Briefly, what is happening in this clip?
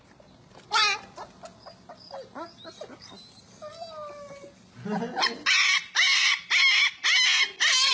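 Husky puppy yelping and howling: a string of short, high calls that rise and fall, ending in two longer, wavering howls.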